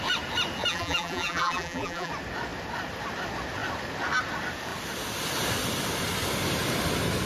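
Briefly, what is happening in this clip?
Canada geese honking: a few single honks.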